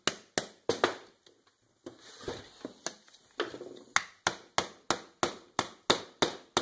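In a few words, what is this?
hammer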